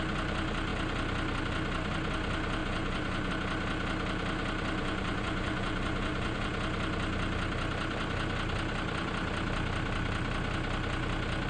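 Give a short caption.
Isuzu FSR truck's diesel engine idling steadily, heard up close at the open engine bay.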